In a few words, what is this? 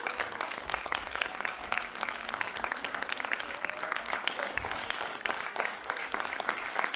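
applause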